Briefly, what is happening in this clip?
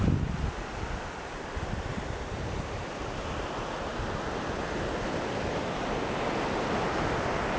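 Small waves washing onto a pebble beach.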